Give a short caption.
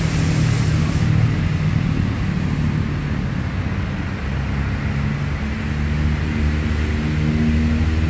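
An engine running steadily with a low hum whose pitch drifts up and down a little.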